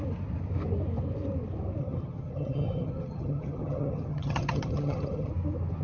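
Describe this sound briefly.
Domestic pigeons cooing, a run of low wavering coos over a steady low background hum.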